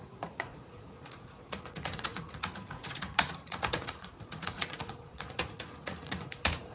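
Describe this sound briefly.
Typing.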